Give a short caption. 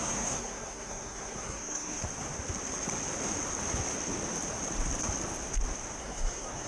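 Sea surf washing against shoreline rocks, with wind on the microphone.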